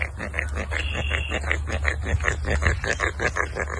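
Worm grunting: a stick rubbed back and forth across the filed notches of another stick driven into the soil, making a quick, even rasping of about six or seven strokes a second. The vibration sent into the ground mimics falling rain and draws earthworms to the surface.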